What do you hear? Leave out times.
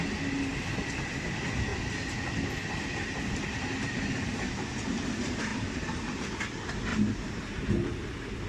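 Indian Railways suburban EMU local train running past close by, its wheels and coaches making steady track noise with low thumps.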